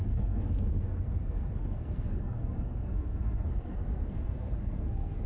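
Steady low rumble of a car's road and engine noise, heard inside the cabin while driving.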